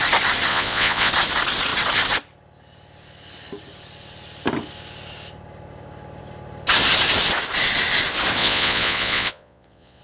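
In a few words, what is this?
air blow gun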